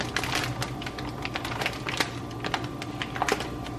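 Plastic zip bag full of individually wrapped candies being handled, the bag and wrappers crinkling with quick irregular clicks.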